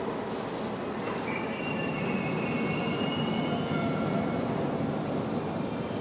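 Subway train running through the station with a steady rumble, thin high wheel squeals about one and a half to three and a half seconds in, and brief hissing clatters near the start.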